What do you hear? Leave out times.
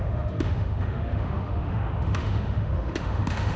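Badminton play in a large, echoing hall.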